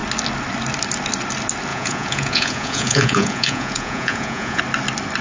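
Small hand-held gas torch hissing steadily against a tin can while a knife blade scrapes and clicks on the tin, stirring Litol grease as it softens in the heat.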